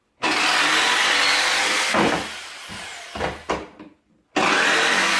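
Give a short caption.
Jigsaw cutting a wood scrap into blocks in two runs.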